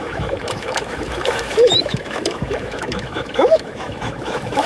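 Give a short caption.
Water splashing and sloshing at a boat's side as a hooked wels catfish is grabbed and landed by hand, with scattered sharp splashes and knocks.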